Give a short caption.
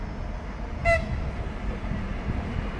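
Freight train hauled by electric locomotives passing.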